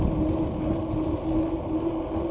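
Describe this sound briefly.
The vehicle carrying the camera moving along a road. Its motor hum rises in pitch as it gets going, holds steady.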